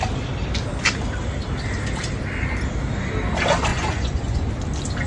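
Hands swishing and splashing in a plastic drum of stored rainwater, with a few small splashes, while a bird calls in the background.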